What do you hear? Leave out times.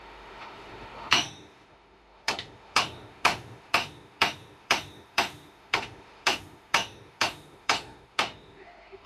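Hand forging.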